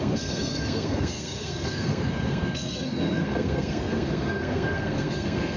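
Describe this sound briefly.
Freight cars of a long freight train rolling past on a curve, their steel wheels rumbling and clattering over the rail joints.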